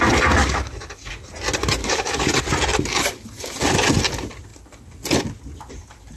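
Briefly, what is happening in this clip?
Animal calls.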